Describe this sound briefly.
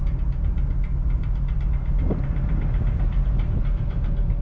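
A ferry's engines and machinery running with a steady low rumble and a constant mid-pitched hum.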